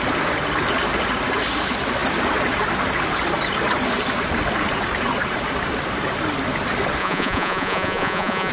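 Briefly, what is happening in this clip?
Steady rush of flowing water, with a few faint, short high chirps now and then.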